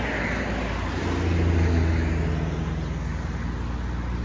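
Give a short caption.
Road traffic: motor vehicles passing one after another, their engine sound swelling and fading away.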